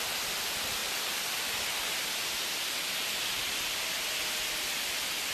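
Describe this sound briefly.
Waterfall: the steady, even noise of falling water, with no change throughout.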